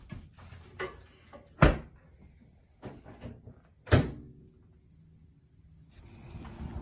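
Two sharp knocks about one and a half and three and a half seconds in, among lighter clicks, then a steady low rumbling noise rising near the end.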